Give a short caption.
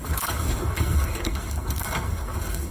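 Bottoming tap being turned by hand with a bar tap wrench in a 3/8-16 hole in a vise-held metal block: faint scraping with a few light metallic clicks and knocks.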